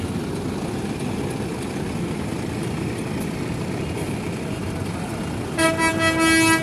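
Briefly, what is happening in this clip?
Farm tractors' diesel engines running steadily as they roll slowly past.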